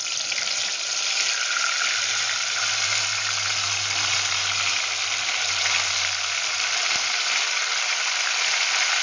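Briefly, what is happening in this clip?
Marinated boneless chicken pieces deep-frying in hot oil in a deep pot: a steady, dense sizzle of bubbling oil.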